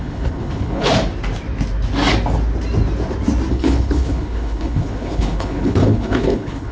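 Handling noises from unpacking: a few scattered light knocks and scrapes, the loudest about a second in and about six seconds in.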